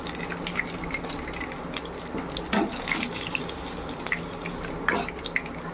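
Fish pieces shallow-frying in hot oil in a nonstick pan, sizzling and crackling steadily. A metal slotted spatula knocks against the pan a couple of times, about two and a half seconds in and again near the end, as the fried pieces are lifted out.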